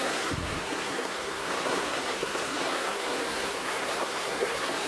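Shallow stream over stones, its water rushing steadily.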